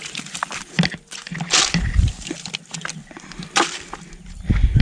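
Hands scrabbling in dry, cracked mud and handling a bucket: scattered scrapes and a few sharp knocks, with some low rumbling handling noise.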